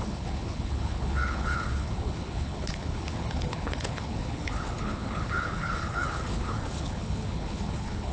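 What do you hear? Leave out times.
A bird calls in three runs of short, evenly spaced notes.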